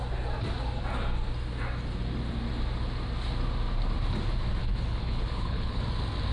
塘岐村, Beigan Township - In the Street
In the Street, A small village
福建省, Mainland - Taiwan Border